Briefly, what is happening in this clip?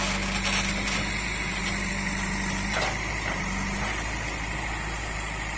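JCB 3DX backhoe loader's diesel engine running steadily while the backhoe arm digs. Its hum swells and eases several times as the hydraulics work.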